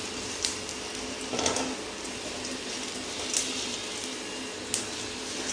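Whole spices frying in a little oil in a metal kadai, stirred with a silicone spatula: a faint steady sizzle with soft scrapes and light clicks against the pan, one louder scrape about one and a half seconds in. A steady low hum runs underneath.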